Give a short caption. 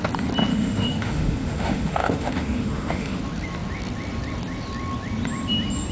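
Hooves of a mare and her young foal moving over a dirt paddock, soft irregular thuds, against a low rumble of outdoor noise. Songbirds call over it.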